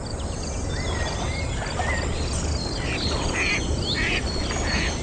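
Outdoor chorus of wild birds calling, with whistled glides and brief harsh calls. Under them, high short chirps repeat evenly like an insect trill, over a low steady hum.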